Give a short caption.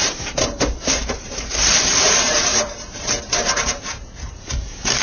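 A hand rubbing and pressing on a banjo head through a cloth.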